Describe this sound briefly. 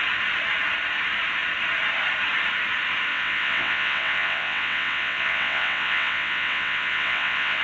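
Steady hiss of standing-still running sounds from the sound decoder of an H0-scale Renfe series 269 electric locomotive model, played through the model's small speaker.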